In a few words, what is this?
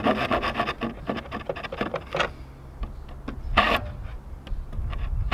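hand saw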